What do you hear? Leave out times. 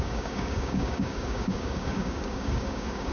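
Honeybees buzzing around an open hive.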